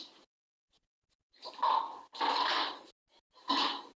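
Dishes and kitchenware clattering at a sink: a few short, separate knocks and rattles, the loudest about two seconds in.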